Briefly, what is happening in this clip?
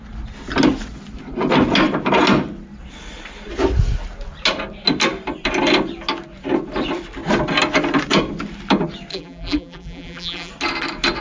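Irregular steel clanks, knocks and scraping from a UTB U445 tractor's three-point hitch lower link arm being worked by hand onto a rotary tiller's hitch pin.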